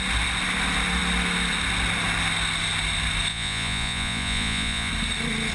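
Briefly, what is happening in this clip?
Sportbike engine running at speed on a race track, heard from an onboard camera under heavy wind rush over the microphone.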